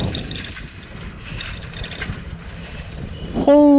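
Bicycle rolling along a dirt lane: a low rumble of tyres and wind on the microphone, with a light mechanical rattle and ticking from the bike. A man's voice cuts in near the end.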